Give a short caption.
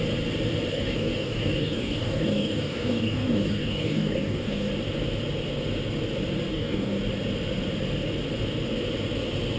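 Steady rush of air streaming over the canopy and fuselage of a Schempp-Hirth Mini-Nimbus sailplane in gliding flight, heard inside the enclosed cockpit with no engine.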